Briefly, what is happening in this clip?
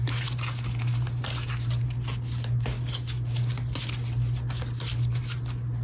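Oracle cards being shuffled and handled by hand.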